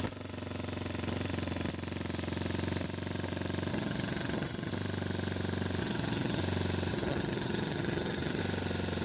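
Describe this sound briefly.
Hand-built model radial engine running steadily on a test stand, turning a wooden propeller, with a rapid, even firing rattle.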